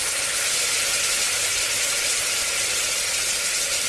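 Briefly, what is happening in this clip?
Steam hissing steadily as it escapes, with a faint steady tone running under the hiss; it grows slowly a little quieter.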